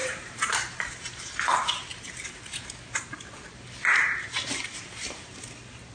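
Light clicks and clatter of hollow plastic Easter eggs and small plastic toys being handled and set down on a tile floor, with one sharper knock about three and a half seconds in.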